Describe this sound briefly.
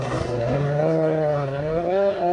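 Rally car engines at full throttle on a gravel stage, the revs climbing and dropping sharply several times through gear changes.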